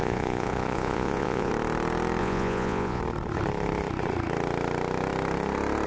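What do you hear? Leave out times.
Single-cylinder four-stroke clone engine of a junior racing kart, heard on board under racing load.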